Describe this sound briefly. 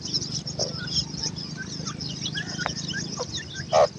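Grey francolins, an adult with young birds, give soft scattered peeps and clucks while foraging. The calls are short and fall in pitch.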